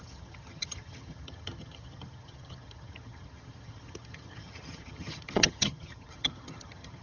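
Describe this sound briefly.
Irregular metallic clicks and clinks of pliers squeezing and working spring-type coolant hose clamps off the hoses of an Audi 2.0T engine.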